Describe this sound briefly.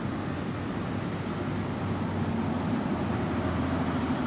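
A steady low engine hum over background noise.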